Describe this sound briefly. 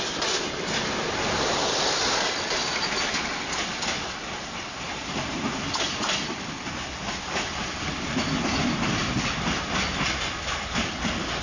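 Ex-Deutsche Bahn diesel multiple unit railcar passing close by.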